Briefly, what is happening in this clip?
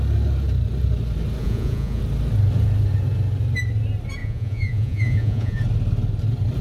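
Motorcycle-and-sidecar tricycle running steadily on the road, its small engine giving a continuous low rumble.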